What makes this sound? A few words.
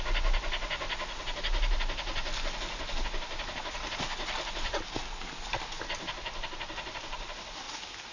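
dog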